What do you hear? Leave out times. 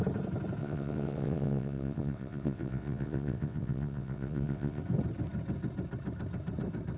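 A fishing boat's engine running steadily at low revs, a continuous low drone with a fine, even firing rhythm.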